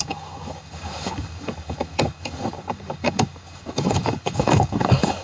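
Plastic lower dash panel of a 2008 Toyota Avalon being unclipped and pulled down: a few sharp clicks, then a close run of knocks and rattles in the last second and a half as the panel comes free.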